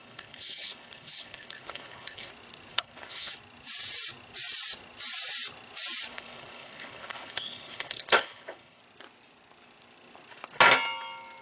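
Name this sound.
spray can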